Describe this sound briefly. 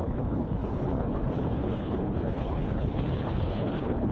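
Wind buffeting the microphone of a camera carried on a Solowheel electric unicycle moving at speed, a loud, steady rumble.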